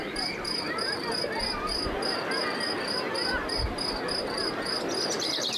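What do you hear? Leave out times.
Crickets chirping in a steady high trill.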